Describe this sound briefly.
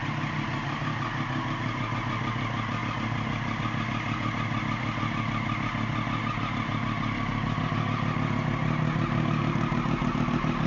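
2012 Triumph Daytona 675's inline three-cylinder engine idling steadily through a Jardine aftermarket exhaust.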